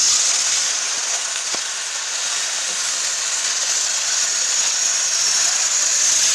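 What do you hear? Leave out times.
Wide ice scraper pushed across rink ice.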